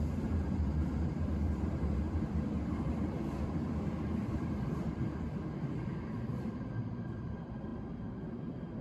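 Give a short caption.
Cologne light rail train entering an underground station.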